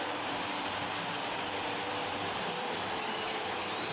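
Large stadium crowd cheering steadily after the home team's extra-base hit, a dense even roar with no single voice standing out.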